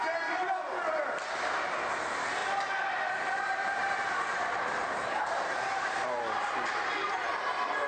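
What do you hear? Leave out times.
Spectators' voices in an indoor ice rink during a youth hockey game: overlapping shouting and chatter.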